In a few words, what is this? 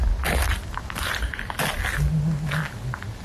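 footsteps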